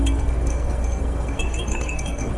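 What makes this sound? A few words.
wind chime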